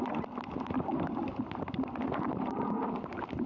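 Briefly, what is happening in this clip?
A diver's breathing heard underwater.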